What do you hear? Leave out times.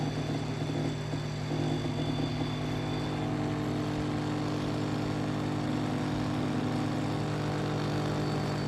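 Espresso machine pump running with a steady hum while a shot pours into a glass.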